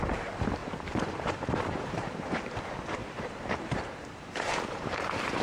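Footsteps walking along a dirt forest trail, soft and irregular, several a second. Near the end, leafy brush rustles against the walker.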